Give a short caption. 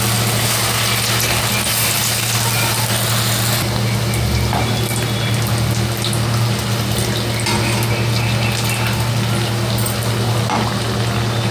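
Chicken tikka spring rolls deep-frying in medium-hot oil.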